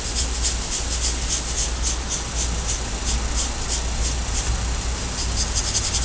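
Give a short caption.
Paintbrush stroking and dabbing thick watercolour paint onto paper: a run of faint, short, scratchy strokes over a low steady hum.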